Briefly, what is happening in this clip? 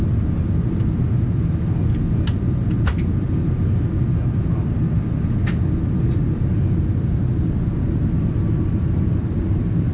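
Steady low rumble of a Boeing 787-9's engines and rushing air heard inside the passenger cabin in flight, with a faint thin whine that drifts slightly lower in pitch. A few small clicks come through, a cluster early and one past the three-quarter mark.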